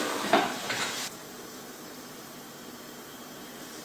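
Metal clatter of a baking tray going into an oven and the oven door being shut, with the loudest knock about half a second in. After about a second and a half only faint room tone remains.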